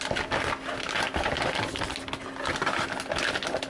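Rustling and crinkling of a packet of photographic printing paper as a sheet is taken out, with many small irregular clicks. A faint steady hum runs underneath.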